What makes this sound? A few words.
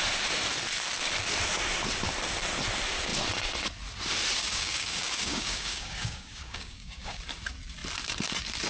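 sizzling meat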